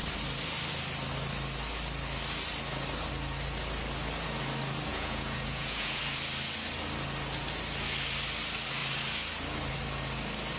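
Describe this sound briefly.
Gas-engine pressure washer running steadily under load, feeding a rotary surface cleaner spraying concrete, with a constant hiss over the engine note.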